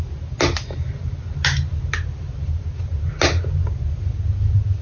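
Four short, sharp plastic clicks and taps from handling a hexagonal plastic powder compact and a powder brush during makeup touch-ups, over a faint low hum.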